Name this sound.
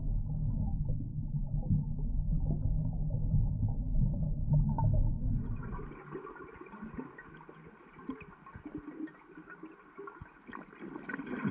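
scuba regulator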